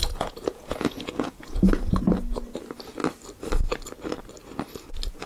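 A mouthful of wet white chalk-clay paste being chewed close to the microphone, with many sharp, irregular crunches and clicks.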